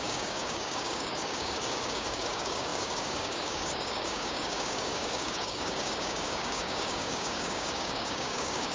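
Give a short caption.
Steady rain: an even, unbroken hiss with no distinct drops and no change in level.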